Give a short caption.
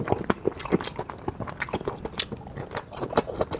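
A man eating braised fish: wet chewing and biting.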